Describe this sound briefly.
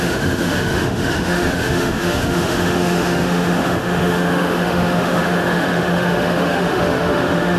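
John Deere 6430 tractor's diesel engine running steadily under load, with a front-mounted mower whirring as it cuts standing grass.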